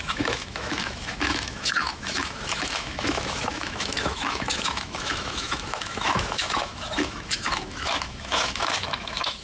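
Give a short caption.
Hard clear ice cubes being bitten and crunched between the teeth: a dense, irregular run of sharp cracks and crunches.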